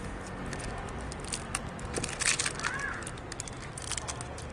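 Foil candy wrapper crinkling in the fingers as a lollipop is unwrapped: short, irregular crackles, with a denser flurry about halfway through.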